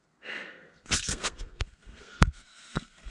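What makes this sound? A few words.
breathing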